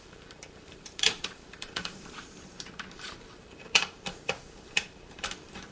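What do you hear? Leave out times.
Front-panel push-buttons and rotary switches of a B+K Precision 2125 oscilloscope being clicked by hand, about a dozen irregular sharp clicks.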